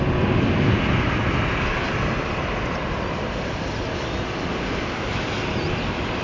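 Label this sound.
jet airliner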